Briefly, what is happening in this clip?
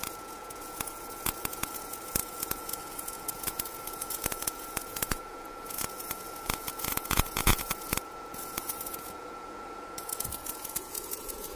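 Stick (shielded metal arc) welding on steel rebar: the electrode's arc crackling steadily, with a few brief breaks where the arc stops and is struck again. A steady high tone runs underneath.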